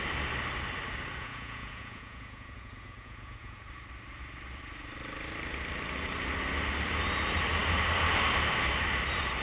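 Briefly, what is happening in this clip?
KTM 690 Enduro's single-cylinder engine running under way, mixed with heavy wind rush over the camera microphone, rising and falling with speed.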